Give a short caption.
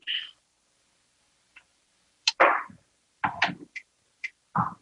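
A handful of short, separate bumps, shuffles and cough-like bursts, with silence between them: people moving and coughing in a church during Communion.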